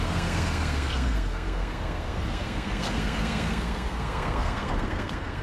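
A heavy engine running with a deep, steady rumble, with a couple of faint clicks.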